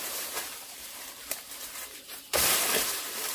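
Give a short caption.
Leafy branches and undergrowth rustling as they are pulled aside by hand.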